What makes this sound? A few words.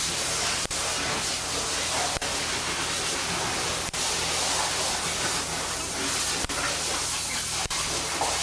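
hiss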